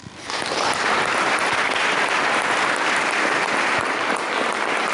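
Audience applauding, swelling up in the first second and then holding steady.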